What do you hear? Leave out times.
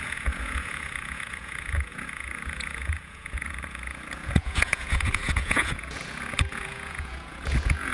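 Dirt bike engine running under way on a rough trail, mixed with wind noise on the onboard camera.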